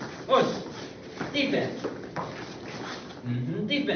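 Speech: a voice calling out short words about a second apart, in the rhythm of called drill commands.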